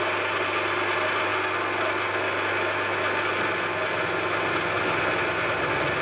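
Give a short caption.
Milling machine with an end mill cutting an angled face on a steel part. A steady cutting noise sits over a low, even motor hum.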